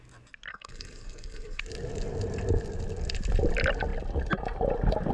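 Underwater water noise picked up through an action camera's waterproof housing: rushing and gurgling water with bubbles and scattered clicks, starting about half a second in after a quiet moment.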